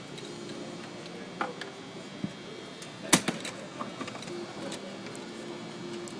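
Sharp knocks and clacks of stiff plastic boat panels being fitted into a folding Porta-Bote hull, a few scattered single knocks with the loudest about three and a half seconds in and a quick cluster near the end, over the steady murmur of a crowded hall.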